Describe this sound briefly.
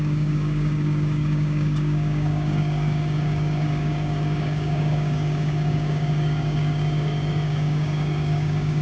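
AEG Lavamat 50435 front-loading washing machine in its interim spin, the drum motor running at a steady speed with an even, unchanging hum.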